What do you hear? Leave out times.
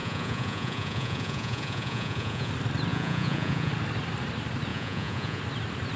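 Steady engine hum and traffic noise of vehicles and motorbikes moving through shallow floodwater on a street.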